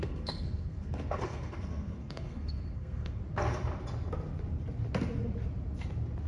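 Basketball bouncing on a concrete court, a handful of uneven bounces, the loudest right at the start and about halfway through.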